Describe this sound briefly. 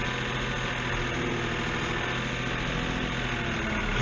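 New Holland tractor's diesel engine running, heard from inside the cab while the front loader lifts and moves a round hay bale, with a whine that rises and falls in pitch again and again.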